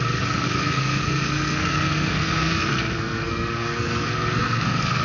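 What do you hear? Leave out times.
Motorcycle engine under way.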